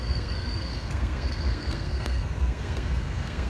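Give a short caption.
Mountainboard wheels rolling on the road with wind buffeting the phone's microphone, a steady rough rumble with a few small clicks.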